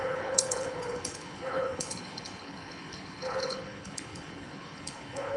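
Kittens mewing, four short calls in about six seconds, with light clicks and rattles scattered between them.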